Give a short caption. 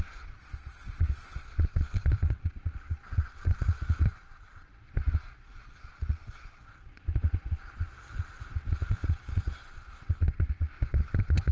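Skis sliding and scraping on packed, groomed snow.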